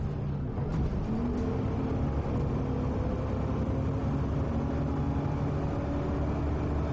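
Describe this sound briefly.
Volvo B7TL double-decker bus engine and drivetrain heard from inside the upper deck while under way.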